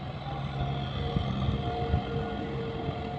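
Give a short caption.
Kubota farm tractor's diesel engine running steadily under load as it drags a tiller through a flooded rice paddy, with a steady whine over the low engine rumble.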